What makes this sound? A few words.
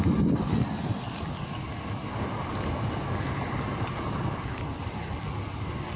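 wind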